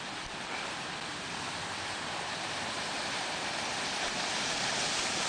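Car ploughing through deep floodwater on a street, a steady rush of spray and wash that grows gradually louder as it comes closer, over the hiss of heavy rain.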